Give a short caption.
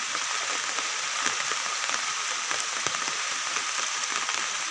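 Steady rain falling: a dense, even hiss with many scattered small drop ticks.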